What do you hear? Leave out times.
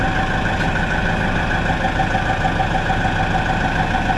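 Forklift engine running at a steady idle, its pitch and loudness unchanging.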